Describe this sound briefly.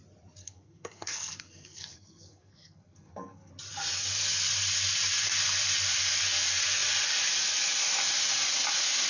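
A few clicks and knocks at the pan.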